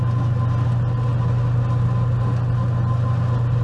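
Oven running while the pot pie bakes: a steady low hum with a thin, faint high tone above it.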